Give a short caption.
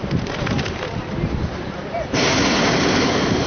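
Wind buffeting the microphone: faint outdoor voices.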